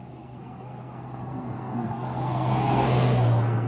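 A car passing by on the road, growing louder to a peak about three seconds in, then beginning to fade.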